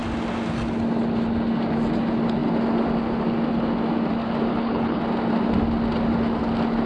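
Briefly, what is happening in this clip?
Steady rain and engine noise heard from inside a vehicle.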